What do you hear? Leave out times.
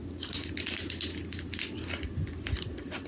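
Plastic dog-treat packaging crinkling and crackling as fingers pick at it to get the treats out.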